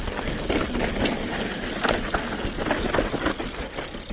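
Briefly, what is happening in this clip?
Mountain bike descending a rough, rocky dirt trail: tyres crunching and the bike rattling and knocking over rocks, with a steady low wind rumble on the rider-mounted microphone.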